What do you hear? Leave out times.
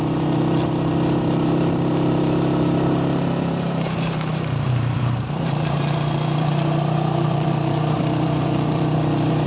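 Motorcycle engine running steadily under way.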